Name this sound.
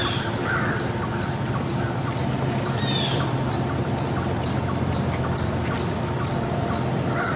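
animal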